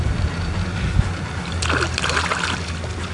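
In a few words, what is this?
water splash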